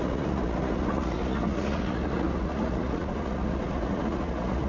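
Steady road noise of a car driving at highway speed, heard from inside the cabin: a constant low rumble of tyres and engine.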